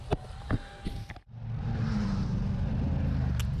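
A few sharp clicks, then after a sudden cut about one and a half seconds in, the loud, steady low rumble of a small motor vehicle running, heard from its open back where the mountain bikes are loaded.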